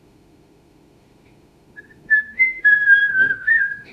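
A person whistling a wandering tune in short notes, starting about halfway in after near silence.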